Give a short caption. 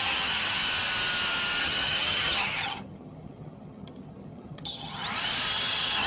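SKILSAW TRUEHVL cordless worm drive circular saw cutting a treated 4x6 at a 45-degree angle, with a steady high whine.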